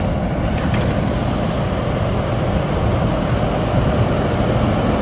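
Tractor engine running steadily, a low even rumble.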